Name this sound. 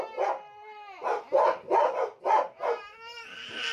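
dog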